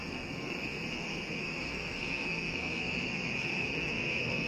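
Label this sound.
subway train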